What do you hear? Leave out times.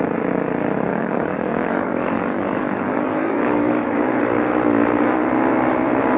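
Yamaha WR450F dirt bike's single-cylinder four-stroke engine running under load up a steep dirt hill climb. The engine note holds steady.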